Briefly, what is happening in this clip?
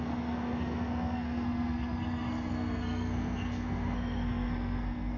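A diesel-hauled commuter train arriving.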